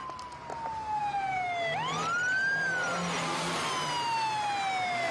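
Police car siren wailing: one tone falls slowly, sweeps sharply back up about one and a half seconds in, then falls slowly again, over a low vehicle hum.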